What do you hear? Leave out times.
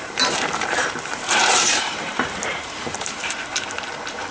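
Thick cornstarch-bound sweet and sour sauce bubbling at the boil in a stainless steel saucepan, with a spatula stirring and scraping around the pan in irregular bursts and a few sharp clicks against the metal.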